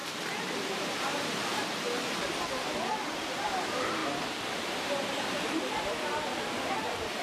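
A steady rush of running water, with faint voices beneath it.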